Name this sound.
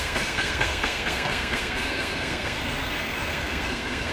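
freight train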